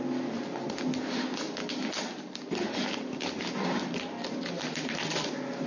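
Plastic packet of fly-tying yarn crinkling as it is handled, in an irregular scatter of sharp crackles.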